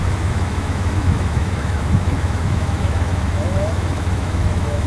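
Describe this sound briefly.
Steady low outdoor rumble with faint distant voices and a few soft thuds, as two horses are walked on a dirt track.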